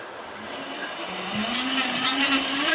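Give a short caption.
Cycling rollers spun by the rear tyre of a fixed-gear track bike during a wheelie: a whine that climbs steadily in pitch as the pedalling speeds up.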